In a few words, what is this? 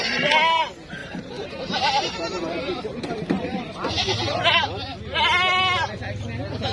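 goat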